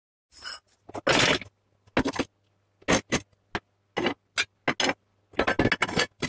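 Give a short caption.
Cut steel channel pieces being handled, measured and set down on a steel workbench: scattered knocks, clinks and scrapes of metal on metal with short quiet gaps between.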